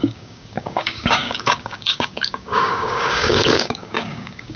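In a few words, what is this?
eating noodles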